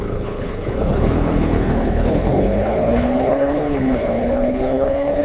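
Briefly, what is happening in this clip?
Motorcycle engine pulling away.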